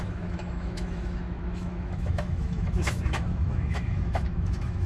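A low, steady rumble with a faint steady hum, and scattered light clicks and taps.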